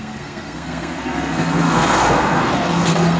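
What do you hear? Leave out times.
Hydraulic breaker hammer on an excavator pounding the stone of an arch bridge: a long run of fast, machine-like blows, broken by two short pauses.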